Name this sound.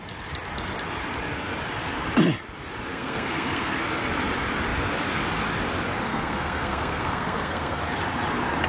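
car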